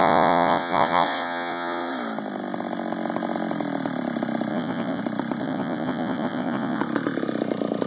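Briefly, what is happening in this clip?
Ported Homelite 8800/540 hybrid two-stroke chainsaw, its cylinder timing raised and transfers widened, revved in several quick throttle blips.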